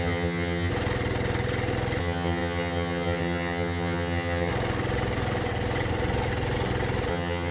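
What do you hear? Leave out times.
Cub Cadet 122 garden tractor engine running steadily under load as it drags a weight-transfer pulling sled, with no change in pitch or level.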